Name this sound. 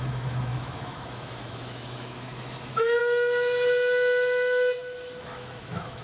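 steam whistle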